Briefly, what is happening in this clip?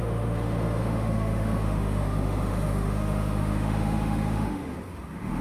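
JCB backhoe loader's diesel engine running under load as the front bucket pushes and lifts soil, its revs rising and falling with the work.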